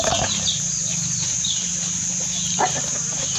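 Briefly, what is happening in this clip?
Rural outdoor ambience: chickens and small birds chirping in short falling calls over a steady high insect drone.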